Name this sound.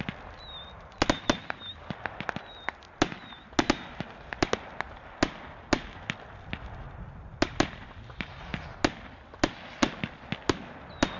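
fireworks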